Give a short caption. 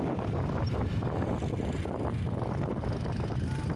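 Small motorcycle engines running at riding speed, with wind buffeting the microphone.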